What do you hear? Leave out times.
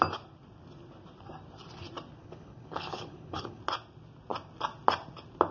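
Spoon stirring gram flour (besan) and water in a plastic bowl, knocking and scraping against the bowl in irregular clicks, about a dozen strong ones.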